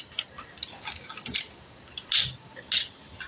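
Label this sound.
spoon and bowl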